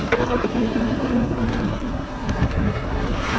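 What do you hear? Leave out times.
Wind buffeting the microphone over the rumble and rattle of a fast downhill ride across rough ground, with many small knocks and jolts.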